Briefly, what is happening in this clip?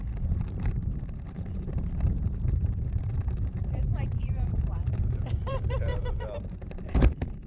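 Wind buffeting the microphone of a camera on a parasail in flight: a steady low rumble that swells and eases.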